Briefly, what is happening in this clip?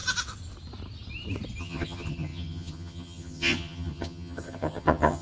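Goat kids bleating.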